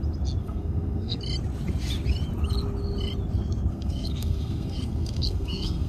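Steady low wind and sea rumble on the microphone, with a few faint, short bird chirps scattered through the middle.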